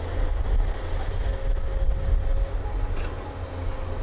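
Long-reach hydraulic excavator working: a steady low diesel rumble with a faint steady whine as the long boom lowers the loaded bucket into a dump truck's bed. A few sharp knocks come near the end.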